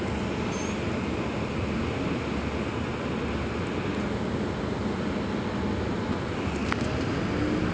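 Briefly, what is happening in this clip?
Iveco Crossway LE CNG city bus idling at a standstill, its gas engine running steadily with a whine.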